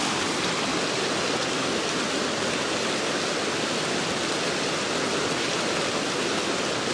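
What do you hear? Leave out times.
Rapids of a fast-flowing river rushing steadily.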